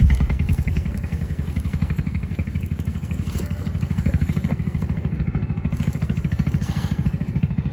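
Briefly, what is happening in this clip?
A small engine idling with a steady low rhythmic hum.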